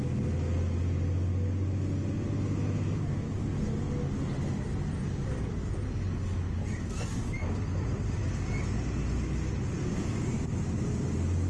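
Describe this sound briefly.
MWM 6.12 TCE six-cylinder turbodiesel of a VW 17.230 EOD bus running under way, heard from inside the cabin together with road noise. The deep engine note slowly rises and falls as the bus pulls, with a few brief clicks from the body.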